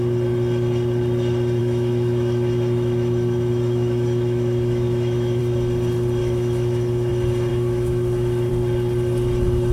Greentree Transmission Tower, St. Louis, Missouri, USA - Greentree Transmission Tower
Combined MS stereo and coil pick-up recording under power line transmission tower of overhead power lines and electric substation. Coil pick-up silenced from recording at 1 min.